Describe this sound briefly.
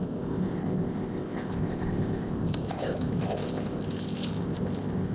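Steady wind noise on the microphone.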